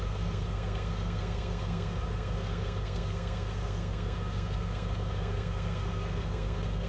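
International school bus's diesel engine idling steadily, a low even drone with no change in speed.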